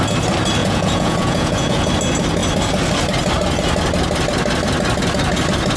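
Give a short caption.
An engine running steadily at an even level.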